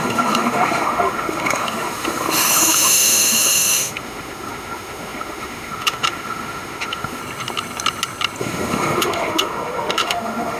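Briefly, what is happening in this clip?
Scuba diver breathing through a regulator underwater.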